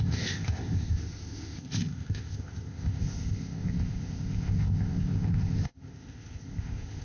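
Wind buffeting the microphone and water rushing past the hull of a small sailboat under way, a steady low rumble with a couple of short knocks in the first two seconds. The sound drops out briefly about six seconds in.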